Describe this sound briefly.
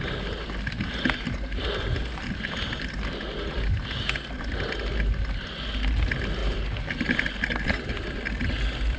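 Mountain bike riding a dirt forest singletrack: a continuous low rumble of wind on the handlebar-mounted microphone and knobby tyres rolling over packed dirt and leaves, with rattling from the bike.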